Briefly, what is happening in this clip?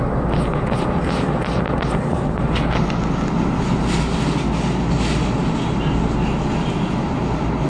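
Steady low hum inside a standing Chu Kuang Express passenger coach.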